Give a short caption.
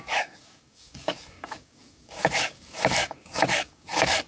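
Kitchen knife slicing an onion into half-rings on a wooden cutting board.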